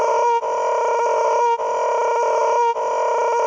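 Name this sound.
sound loop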